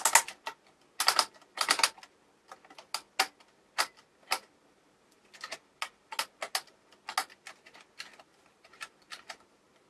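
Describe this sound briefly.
Pattern-selection dial of a compact electric sewing machine clicking through its detents as it is turned by hand, in irregular runs of sharp clicks.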